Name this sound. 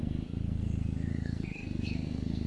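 birds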